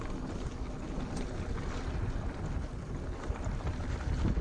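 Wind rumbling on the action camera's microphone as a mountain bike descends a dirt trail, with the bike's tyres and chain rattling in scattered clicks over the rough ground.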